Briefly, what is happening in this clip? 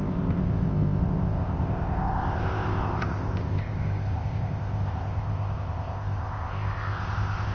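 A motor vehicle engine running nearby, a steady low hum that shifts a little in pitch.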